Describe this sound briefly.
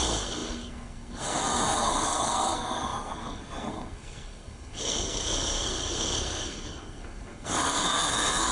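A woman breathing slowly and audibly while holding a seated stretch.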